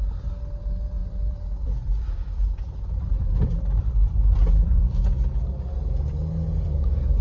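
Steady low rumble of engine and road noise heard from inside the cabin of a 2010 Nissan Grand Livina on the move, its 1.8-litre four-cylinder engine and automatic gearbox pulling it along the road. A man starts speaking at the very end.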